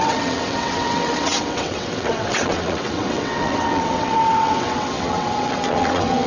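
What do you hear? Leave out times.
Tokyu Setagaya Line 300-series tram running.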